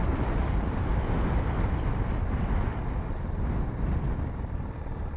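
BMW G310GS single-cylinder motorcycle being ridden, its engine and road noise mixed with wind rushing over the bike-mounted GoPro's microphone: a steady low rumble.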